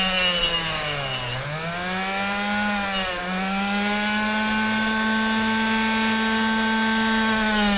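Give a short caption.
Dremel rotary tool running a thin metal slitting disc.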